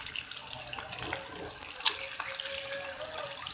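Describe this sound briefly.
Hilsa fish pieces frying in hot oil in a pan, a steady sizzle, while they are turned over with metal tongs.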